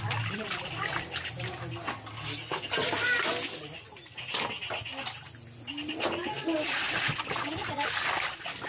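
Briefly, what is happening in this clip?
Hands squishing and rubbing raw beef chunks in water in a stainless steel bowl: wet squelching and splashing, with a few sharp clicks.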